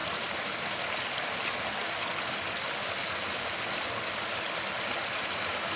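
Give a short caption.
Steady rushing of water in a canal.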